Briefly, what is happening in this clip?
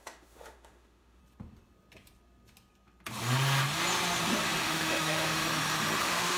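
Countertop blender puréeing a thick batter of soaked black-eyed peas and peppers for moin moin. A few light handling clicks come first.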